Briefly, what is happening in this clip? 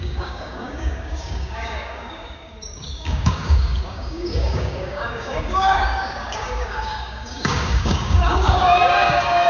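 A volleyball being struck by players' arms and hands and bouncing on a wooden gym floor, sharp thuds at irregular moments, echoing around a large hall. Players shout and call out between the hits.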